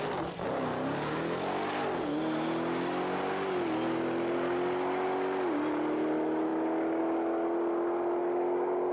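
Dodge Challenger SRT Demon 170's supercharged 6.2-litre V8 at full throttle down a drag strip, its pitch climbing and dropping back at each of several quick upshifts, then holding one long, steadily rising pull.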